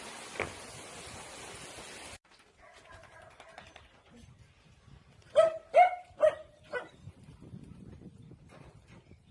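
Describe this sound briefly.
Heavy rain pouring down on a muddy yard.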